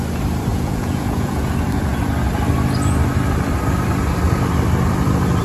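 Toyota RAV4's engine running at low speed: a steady low hum that grows slightly louder.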